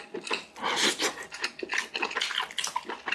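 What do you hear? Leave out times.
Close-miked eating sounds: wet chewing and slurping of pork-bone galbitang meat and broth, full of quick smacks and clicks.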